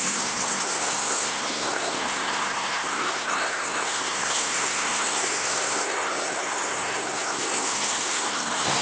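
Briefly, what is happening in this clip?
A steady, very high-pitched shrill of crickets stridulating in a summer meadow. Faint wavering buzzes from passing bees and other flying insects come and go beneath it.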